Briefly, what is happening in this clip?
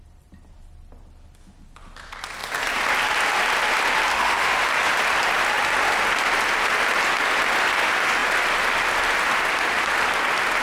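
Audience applause.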